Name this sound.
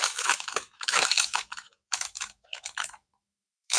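foil wrapper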